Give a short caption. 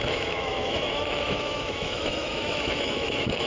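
Scale RC crawler's Holmes Hobbies 27-turn brushed electric motor and geared drivetrain whining steadily as it climbs, the pitch wavering with the throttle. A few sharp knocks come through.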